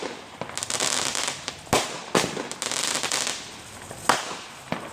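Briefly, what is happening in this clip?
Aerial fireworks bursting overhead.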